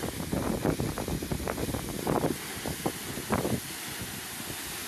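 Reservoir water pouring over the rim of a circular bellmouth overflow spillway and churning down its shaft: a steady rushing, with irregular gusts of wind buffeting the microphone.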